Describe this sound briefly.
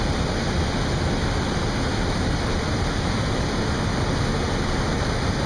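River water pouring steadily over a low dam into churning whitewater below, a constant even rush.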